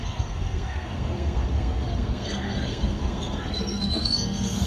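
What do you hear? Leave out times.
Double-deck electric suburban train running into a station platform and rolling past close by with a steady low rumble and motor hum. Birds chirp faintly over it.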